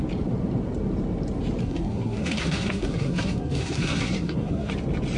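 Foil-lined paper sandwich wrapper crinkling as it is folded and handled, most busily in the middle, over a low steady rumble in the car cabin.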